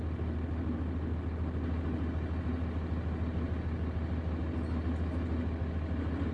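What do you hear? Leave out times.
Cummins ISC straight-six diesel of a 1999 NovaBus RTS transit bus, heard from on board, running with a steady low hum.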